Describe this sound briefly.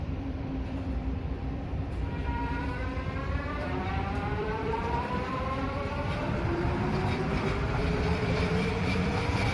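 A train pulling away, its motors giving a rising whine of several tones as it gathers speed, over a steady low hum and rumble.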